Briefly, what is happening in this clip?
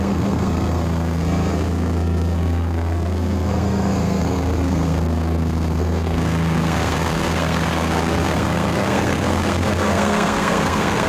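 Align T-Rex 500 electric RC helicopter's rotor and motor heard from a camera on board: a loud, steady low drone with wind rushing over the microphone, the rush swelling and thinning a few times as it manoeuvres.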